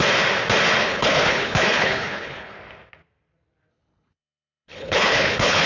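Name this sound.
power hammer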